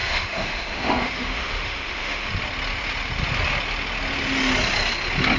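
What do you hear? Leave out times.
Heavy recovery truck's engine running steadily, with a few faint knocks.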